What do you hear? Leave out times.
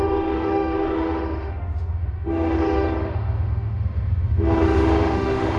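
Diesel freight locomotive horn sounding the grade-crossing signal: long, long, short, long.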